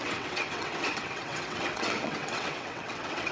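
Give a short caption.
US-100A automatic bottle unscrambler running: a continuous clatter of plastic bottles knocking against each other and the guides as the belts carry them along, with a steady high whine underneath.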